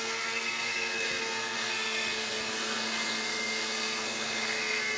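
DeWalt DW735 benchtop thickness planer, fitted with a Byrd Shelix helical carbide-insert cutterhead, running steadily while it planes a board. A smooth, even sound that holds its speed under the cut, at about 82 dB on a meter.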